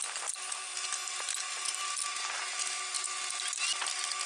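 Scattered light clicks, taps and knocks of hand tools and hardware being handled, over a steady faint hum.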